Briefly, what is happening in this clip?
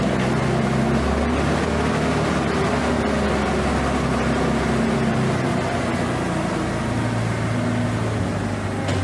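Hyster 194A forklift's six-cylinder gas engine running, its speed rising and falling several times.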